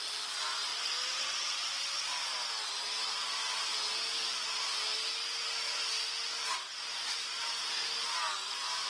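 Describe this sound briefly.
Angle grinder with a Norton Rapid Strip abrasive wheel running continuously against a rusty cast iron lathe faceplate, stripping the rust with a steady hiss. The motor pitch sags and recovers over and over as the wheel is pressed onto the iron.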